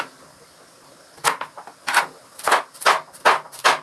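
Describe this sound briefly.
A kitchen knife chopping zucchini on a plastic cutting board in quick runs of sharp taps.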